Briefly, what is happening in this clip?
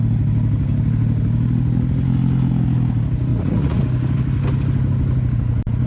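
Honda CRF250L's single-cylinder four-stroke engine running under way, its note rising and falling with the throttle.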